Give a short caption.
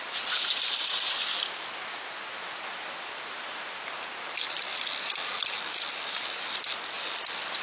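A fishing reel working in short bursts of fine, high-pitched ticking, about eight of them, while the bent rod plays a hooked fish.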